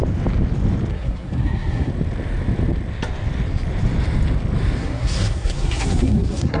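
Wind buffeting the camera microphone, a heavy low rumble with a few sharp clicks mixed in. It drops away briefly near the end, then comes back.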